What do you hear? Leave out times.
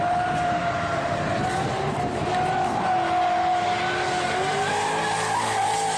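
Drift car sliding sideways with its engine running and its rear tyres spinning and squealing in one long, wavering tone.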